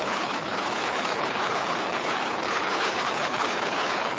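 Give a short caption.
Factory Five Racing roadster's engine running hard at race pace, heard from the open cockpit under loud, steady wind rush buffeting the microphone.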